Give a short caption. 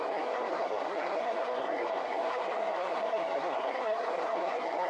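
Ride noise inside a MAN NG 313 articulated city bus: the diesel engine runs steadily.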